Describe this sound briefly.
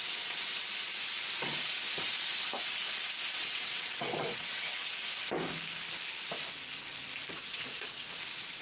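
Spice-rubbed chicken breasts frying in a hot skillet.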